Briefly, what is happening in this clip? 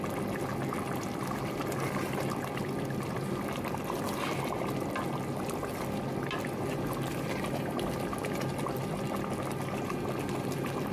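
Thick chicken curry bubbling steadily as it simmers in a steel pot, with a few light knocks as a wooden spoon stirs it.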